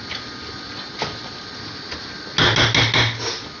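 A spatula knocking against a metal saucepan of curry as it is stirred: two faint taps, then a quick run of five or six sharp knocks about two and a half seconds in.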